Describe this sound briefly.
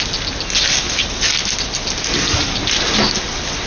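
Irregular rustling and crackling of dry leaves and litter on the ground as elephants forage and shift their feet close by.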